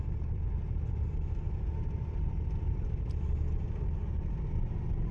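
Truck's diesel engine running with a steady low rumble, heard from inside the cab as the loaded truck is taken slowly down a short hill descent.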